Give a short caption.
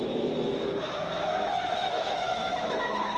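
Movie soundtrack of two V8 muscle cars, a 1968 Ford Mustang GT and a Dodge Charger, driven hard in a chase.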